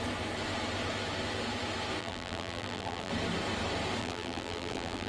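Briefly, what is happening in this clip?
Steady hum and whirr inside an SMW traction elevator car as it travels between floors, the drive and car ventilation running with no distinct clunks or chimes.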